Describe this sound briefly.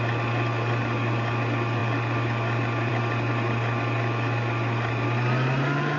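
Electric hand mixer running steadily as it beats milk and cream.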